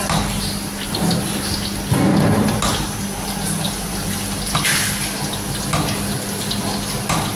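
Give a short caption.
A metal ladle stirring a pot of oyster mushroom soup: liquid sloshing.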